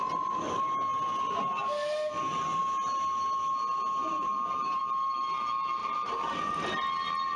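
Narrow-gauge steam train on the move, with one long, steady high-pitched tone held throughout, creeping slightly higher in pitch near the end, over a running hiss.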